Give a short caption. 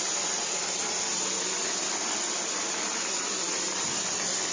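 Cement plaster spray gun blowing mortar onto a wall.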